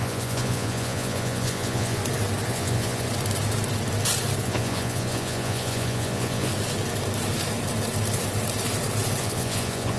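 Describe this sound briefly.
Bihon rice noodles with egg and carrot sizzling in a nonstick wok while being stir-fried and tossed with a spatula, with a few sharp clicks along the way. A steady low hum runs underneath.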